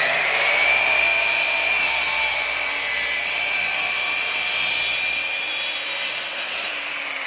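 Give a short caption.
Chicago Electric miter saw motor starting with a rising whine and settling at full speed, its blade cutting through 1/4-inch Baltic birch plywood.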